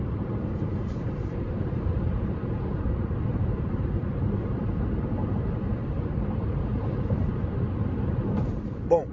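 A steady low rumble of tyres on the road and the drivetrain, heard inside the well-insulated cabin of a Jeep Compass 2.0 Flex SUV cruising at about 105–110 km/h.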